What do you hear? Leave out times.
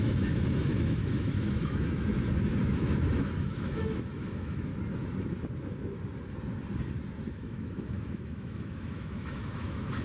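A slow-moving CSX freight train's tank cars and boxcars rolling past: a steady low rumble and rattle of steel wheels on the rails, with a couple of brief higher scraping sounds late on.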